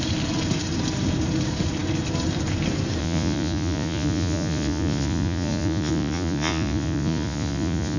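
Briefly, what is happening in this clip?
Homemade salted fish frying in hot oil, a steady sizzle throughout.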